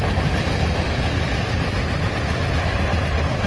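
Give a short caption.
Freight train cars rolling past: boxcars, covered hoppers, log-loaded flatcars and tank cars, their steel wheels running steadily on the rails with a strong low rumble.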